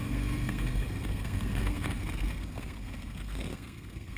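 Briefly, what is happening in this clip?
Cruiser motorcycle engines running at riding speed, heard from the rider's own bike, with a steady low engine note over road and wind hiss.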